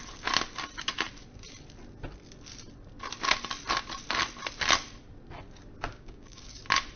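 Disposable grinder-top jar of black peppercorns being twisted, the grinder crunching peppercorns in a rapid run of crackling clicks. It comes in spells of twisting with short pauses between them.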